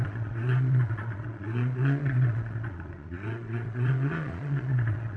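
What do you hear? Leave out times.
BMW 228i's 2.0-litre turbocharged four-cylinder revved repeatedly while stationary, through a straight-piped dual-exit exhaust with the muffler and resonator deleted.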